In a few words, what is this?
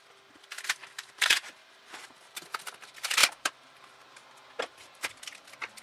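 hammer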